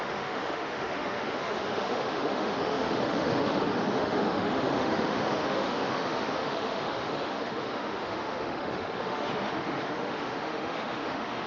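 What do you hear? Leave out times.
Recorded ocean surf played through loudspeakers built into the sculpture, a steady rush of waves that swells and ebbs slowly.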